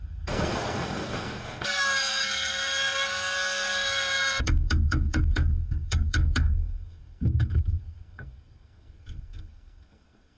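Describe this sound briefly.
Workshop power-tool sounds in quick succession: a short hiss.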